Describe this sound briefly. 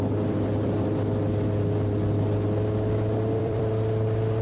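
Thai longtail speedboat's engine running steadily under way.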